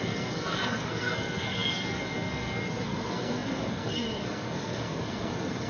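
Steady rushing background noise, with faint, indistinct voices of people nearby about a second into the sound.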